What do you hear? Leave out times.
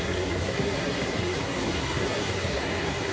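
Rubber-tracked 100 HP paddy tractor running steadily as it tills flooded mud with its rotary tiller, growing louder as it draws near.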